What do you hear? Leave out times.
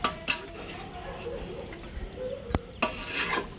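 A spoon stirring mutton and masala in a cooking pan, scraping and clanking against the pan again and again, over light sizzling.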